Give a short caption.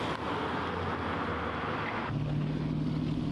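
Modified cars accelerating away one after another, each engine revving up in pitch through the gears and falling away as it goes past. There are several rising and falling sweeps.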